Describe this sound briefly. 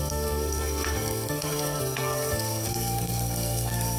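Oil sizzling steadily as sliced onion, garlic, ginger and lemongrass fry in a pan.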